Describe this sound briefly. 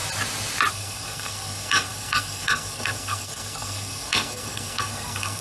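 Metal spoon clinking against a ceramic plate while chopping up soft roasted eggplant flesh.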